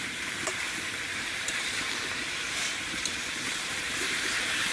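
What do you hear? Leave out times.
Raw pumpkin pieces sizzling in oil in an aluminium kadai as they are sautéed with spices, stirred with a metal spatula.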